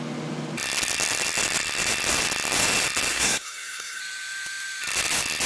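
MIG welder crackling and hissing as it tack-welds steel, in two runs: about three seconds, a pause of a second and a half, then welding again. A low hum is heard before the first strike.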